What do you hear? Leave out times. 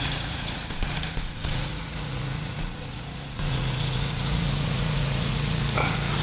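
Small all-wheel-drive electric RC car with drift tyres running and sliding on asphalt.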